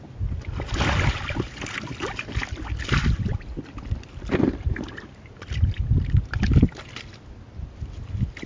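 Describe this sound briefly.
Catfish thrashing in a shallow muddy puddle, with irregular splashing and sloshing as they are handled in the water.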